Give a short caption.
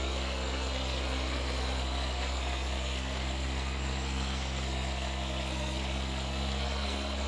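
Diesel tractor engines running hard at steady high revs with a deep, continuous drone, pulling against each other under load.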